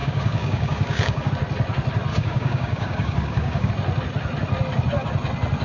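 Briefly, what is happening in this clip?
A vehicle engine idling steadily: an even, low, pulsing rumble, with faint voices in the background.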